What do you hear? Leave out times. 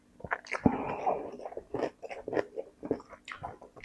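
Close-miked biting and chewing of crisp cucumber, with many short wet crunches.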